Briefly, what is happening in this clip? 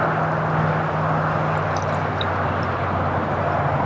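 Small waves lapping against shoreline rocks, under a steady low hum.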